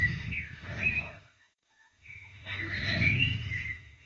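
Birds chirping in short, gliding calls, over a louder low rumble of wind or movement on the microphone; the sound drops out briefly about halfway through.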